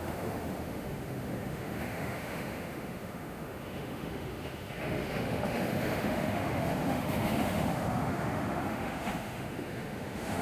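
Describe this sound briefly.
Ocean surf breaking on a beach.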